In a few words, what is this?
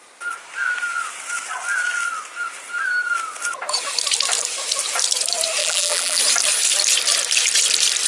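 tap water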